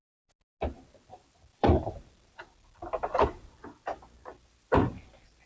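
Plastic control panel of an Electrolux top-load washing machine being pressed down and snapped onto its clips: a series of sharp plastic clicks and knocks, the loudest about two seconds in and another strong one near the end.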